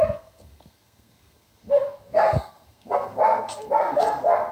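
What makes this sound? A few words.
animal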